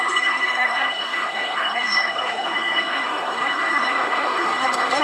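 Automatic level-crossing warning bells ringing continuously, several bells sounding together as the half-barriers lower. A broad rushing noise swells near the end.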